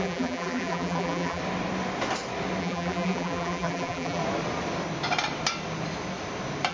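Steady hum of a restaurant kitchen, with two short bursts of sharp clinks and clatter of plates and platters being handled, one past the middle and one near the end.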